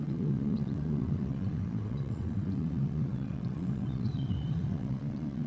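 Outdoor ambience: a steady low rumble, with a few faint high bird chirps about four seconds in.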